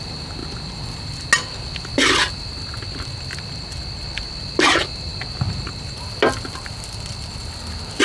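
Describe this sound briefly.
Metal spatula scraping and knocking against a steel wok as fried rice is scooped out onto a plate.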